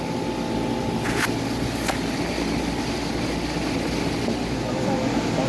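Two sharp plastic clicks, about a second and a half and one and a half seconds in, as a plastic fender liner is worked loose from a wheel well. Under them runs a steady low hum.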